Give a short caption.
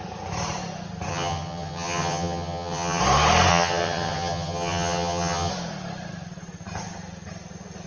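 Two-stroke chainsaw engine running and revving up and down as it cuts wood.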